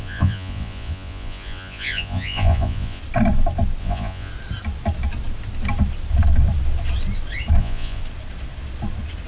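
A cockatiel shuffling and scratching in a bowl of litter right by the microphone, making irregular low knocks, rustles and clicks. A few short, faint bird chirps come in between.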